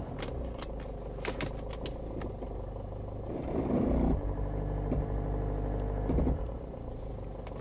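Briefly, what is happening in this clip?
Jeep Liberty CRD's 2.8-litre four-cylinder turbodiesel running under load with a clattery, tractor-like note.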